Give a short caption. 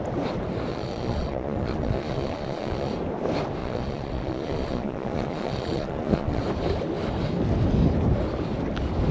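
Gusty wind buffeting the microphone over choppy lake water lapping at the shore: a steady rushing noise that swells and eases.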